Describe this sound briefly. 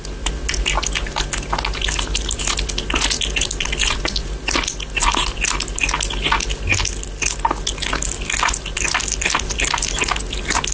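Kitten chewing and licking raw meat from a bowl, close up: a fast, irregular run of wet clicks and smacks that thins out briefly a couple of times.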